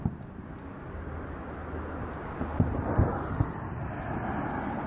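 Fireworks shells bursting: two sharp bangs at the start and a louder cluster of three about three seconds in, over a low rumble and a hiss that swells in the second half.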